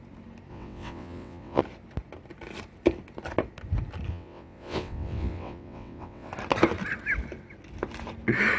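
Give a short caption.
A metal fork scraping, prodding and cracking at burnt, hardened chocolate in a bowl: irregular clicks, scrapes and crackles, a few of them sharper knocks.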